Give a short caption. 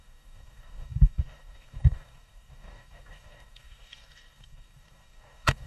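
Handling noise of a camera moved underwater along a rocky stream bed: irregular knocks and scrapes against the stones over a low water rumble.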